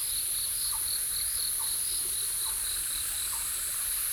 Beitou, Taipei - Environmental sounds
Morning in the mountains, Sony PCM D50 + Soundman OKM II
北投區, 台北市 (Taipei City), 中華民國